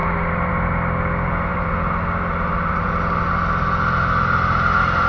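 Horror-film ambience: a steady droning hum under a hissing wash, swelling louder in the second half.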